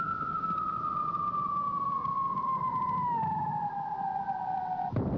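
A warning siren holds one long tone that falls slowly in pitch. About five seconds in it stops, cut off by the sudden bang of a rock blast under a blasting mat, with a rumble after it.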